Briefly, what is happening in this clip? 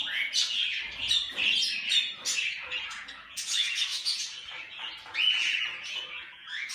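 Cockatiels calling: a dense run of short, overlapping rising chirps and squawks.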